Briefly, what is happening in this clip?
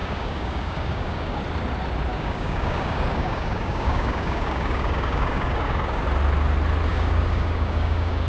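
Road traffic.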